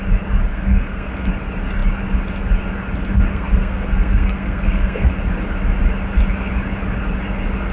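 Steady background hum and hiss, with several faint, short clicks scattered through, typical of a computer mouse selecting items.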